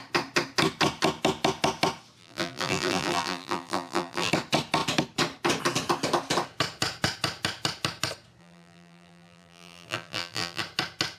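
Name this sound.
mallet and chisel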